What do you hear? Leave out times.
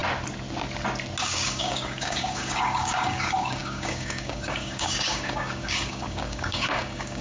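Spoons and forks clinking and scraping against plates and bowls in scattered clicks, with chewing close to a clip-on microphone, over a steady low hum.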